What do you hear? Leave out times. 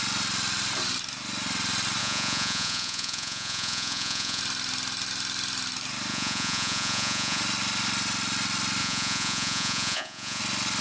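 Small 6-horsepower single-cylinder gas engine driving the hydraulic pump of a homemade mini excavator, running steadily.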